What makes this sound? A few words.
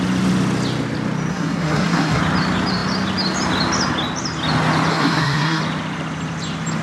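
birds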